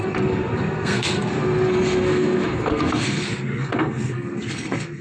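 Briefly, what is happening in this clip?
Knocks and clinks of metal parts and tools being handled on a car's engine bay, over a steady low hum.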